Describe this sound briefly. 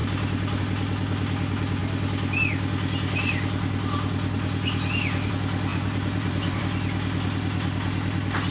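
A small engine running steadily, a low even drone that does not change. A few short high chirps sound over it.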